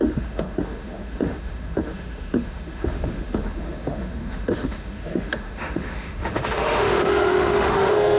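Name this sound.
footsteps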